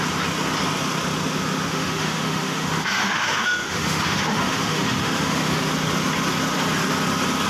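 Hyundai 220LC-9S crawler excavator's diesel engine running steadily at a low hum, with a brief louder rush of noise about three seconds in.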